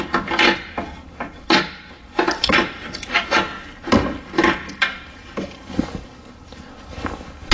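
Irregular metallic clinks and knocks, about a dozen, each with a short ring, as a steel bolt is tapped and worked through the rear bushing of a Nissan Rogue's new lower control arm until it goes through. Among the loudest are one a little under two seconds in and one near the end.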